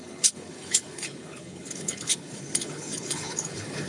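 Irregular sharp metallic clinks and taps, as of hand tools on truck parts, the strongest about half a second in, over a steady low hum.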